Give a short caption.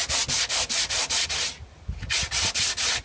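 Hand sanding of a car's painted fender with sandpaper on a sanding block: rapid, even back-and-forth scratching strokes.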